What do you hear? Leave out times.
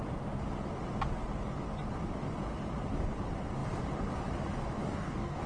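Ford Escort station wagon cruising at highway speed, about 70 mph, heard from inside the cabin: a steady, loud mix of engine, tyre and wind noise.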